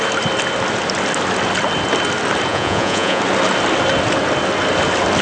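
Steady distant drone of a container ship and a harbour tug under way, with a faint steady hum over wind and water noise.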